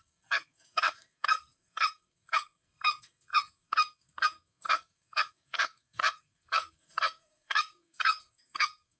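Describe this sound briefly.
Green junglefowl lure call.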